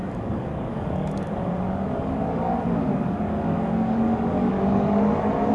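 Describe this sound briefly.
An approaching electric train: a whine rises in pitch as it gets closer.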